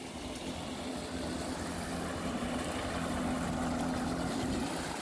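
Yamaha MarineJet personal watercraft's two-stroke engine running, getting louder as the jet ski comes close and easing off about four and a half seconds in, with water spraying off the hull.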